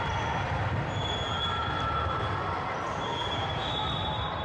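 Volleyball players' athletic shoes squeaking on a gym court floor, several high squeals held for up to a second or so, over the steady din of a sports hall.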